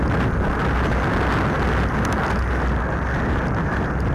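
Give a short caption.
Wind buffeting and road rumble on a bike-mounted action camera riding at race speed in a pack of road bicycles.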